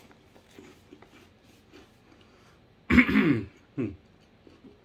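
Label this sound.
chewing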